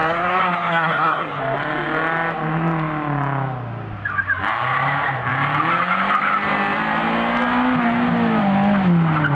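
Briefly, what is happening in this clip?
Rally car engines revving hard past the spectators, the engine note climbing through the gears and dropping on each shift and under braking, with some tyre squeal on the tarmac.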